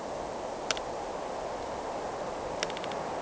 Hures-la-Parade, France - Firs
Into the wind, the firs trunks are cracking up.